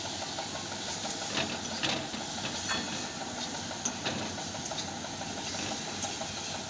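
Steady hiss of a ridge gourd and poppy-seed (posto) mixture cooking in a metal wok, with a few light scrapes and taps of a spatula stirring it.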